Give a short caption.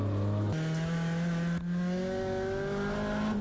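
Drift car's engine heard from inside the cabin, revving up and down over and over as the throttle is worked through the drifts, with tyre squeal underneath.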